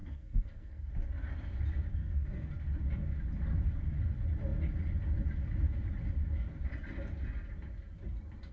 Chania 731 00, Crete, metallic fence
metallic fence in a vineyard. contact microphones
7 May 2019, 14:30